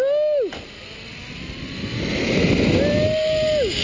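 A man whooping twice as he launches down a zipline: a short rising "woo" right at the start and a long held one about two and a half seconds in. Under them, a rush of wind and trolley noise on the cable builds from about a second in as he picks up speed.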